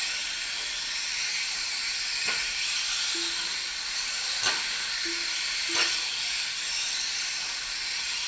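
Electric 4WD short course RC trucks racing on a dirt track: a steady high hiss and whine of motors and tyres, broken by three sharp knocks as trucks land or strike the borders. Three short low beeps sound over it.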